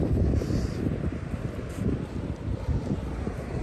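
Wind buffeting the microphone: a low, uneven, gusting rumble.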